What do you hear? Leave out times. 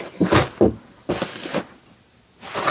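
Cardboard toy box being picked up and handled, with irregular knocks and bouts of rustling and scraping.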